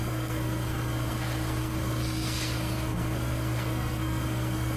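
Room tone: a steady low electrical hum under an even hiss, with one brief soft rustle about halfway through.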